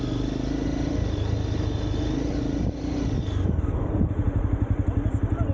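Red sport motorcycle's engine running as the bike rides along a wet road at low speed, heard from the rider's helmet camera with wind rushing over the microphone. About halfway through the wind hiss drops away and the engine settles into an uneven, pulsing low beat as the bike slows.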